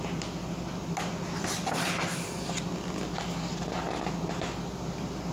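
Pages of a large book being turned by hand: soft paper rustles and light clicks, the loudest about one and a half seconds in and a few more near the end, over a faint steady hum.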